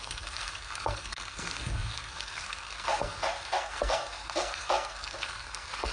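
Boiled elbow macaroni frying in ghee and oil in a pot, giving a steady sizzle. It is stirred with a wooden spoon, which knocks and scrapes against the pot several times, mostly about two and a half to four and a half seconds in.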